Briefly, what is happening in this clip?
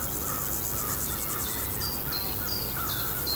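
Rural field ambience of crickets and other insects chirping in a steady, pulsing high drone.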